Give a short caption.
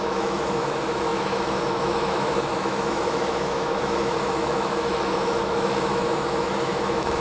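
A small high-speed power tool motor runs steadily with an even whine, with rubbing and rasping over it as it works against a surface.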